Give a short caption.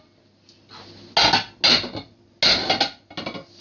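Plates and cutlery clattering and clinking in repeated bursts as they are handled during washing up.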